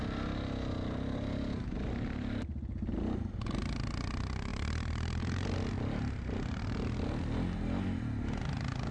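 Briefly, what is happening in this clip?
ATV engine running under throttle while riding over snow, heard from the rider's own seat.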